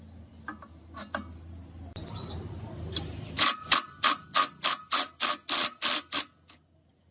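Cordless ratchet wrench working a rusted mounting bolt on an old air compressor's base: about ten sharp, evenly spaced pulses, roughly three a second, over a few seconds midway. Before it, a few light metal clinks as the compressor's cylinder parts are handled.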